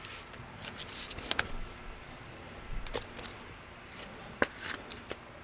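Trading cards handled by hand on a table: scattered soft rustles and light sharp clicks, with a few louder clicks about one and a half, two and a half and four and a half seconds in.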